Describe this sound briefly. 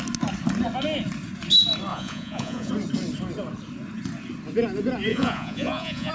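Players' voices calling and shouting across a futsal pitch during play, with occasional sharp knocks of the ball being kicked.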